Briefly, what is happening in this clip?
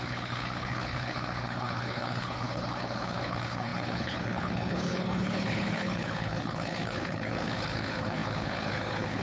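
Hindustan 50 tractor's diesel engine running steadily under load as it hauls two heavily loaded sugarcane trolleys, growing louder as it approaches.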